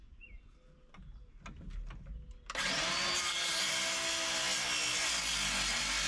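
Cordless circular saw starting up about two and a half seconds in and cutting through a wooden deck rail board, recutting a 45-degree railing joint: a loud, steady blade whine in the wood. A few light taps of handling come before it.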